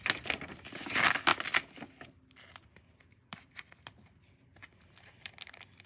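Rustling and crinkling of a folded paper mailer and a plastic card holder and sleeve being handled. The noise is busiest in the first two seconds, then thins to light scattered crinkles and clicks as fingers pick at the holder's edge.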